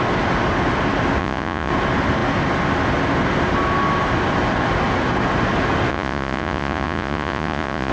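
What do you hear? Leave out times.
Steady jet engine noise from aircraft on the airport, with a faint steady whine over it.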